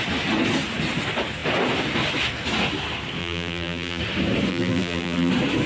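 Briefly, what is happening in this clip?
Water jet from a fire hose nozzle spraying onto burning clothes and debris, a steady hissing rush.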